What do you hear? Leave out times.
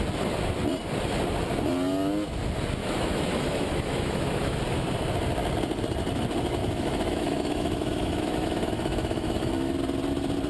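Honda ATC250R three-wheeler's two-stroke single-cylinder engine running at steady revs.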